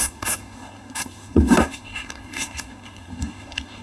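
Nail file rubbing across a false nail tip in short, uneven strokes, roughing up its shiny surface so the acrylic will grip; one louder stroke with a knock comes nearly two seconds in.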